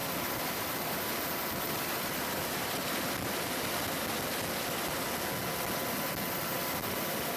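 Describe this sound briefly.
Helicopter engine and rotor noise heard from aboard a helicopter in flight: a steady, even rush with a faint constant whine.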